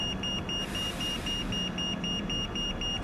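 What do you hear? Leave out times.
City street traffic noise.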